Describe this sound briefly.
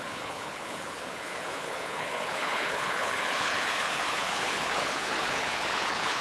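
Vehicles driving through floodwater on a road, their tyres throwing up a rushing spray of water.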